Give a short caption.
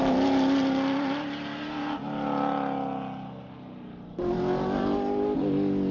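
Race sedan engines at full throttle on track, several cars at once, their pitch climbing and dropping sharply again and again through gear changes and off-throttle moments.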